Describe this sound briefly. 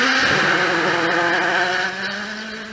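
A 2017 World Rally Car's 1.6-litre turbocharged four-cylinder engine accelerating hard just after passing close by, its pitch rising.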